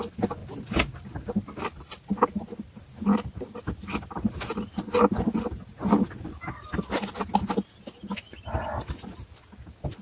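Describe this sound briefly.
Light clicks and taps of hand work on a wooden guitar neck during truss-rod fitting, with an animal calling now and then.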